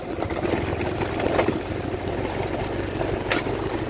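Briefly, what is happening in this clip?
Yamaha NMax 155 scooter's single-cylinder engine running steadily at low riding speed, with road noise.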